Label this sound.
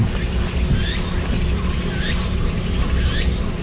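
chirping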